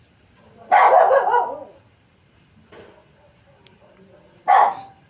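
A dog barking: a quick run of loud barks about half a second in, then a single short bark near the end.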